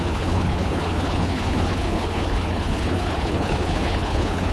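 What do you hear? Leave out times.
Steady rumble and hiss of traffic on the elevated highway overhead, unbroken and even in level.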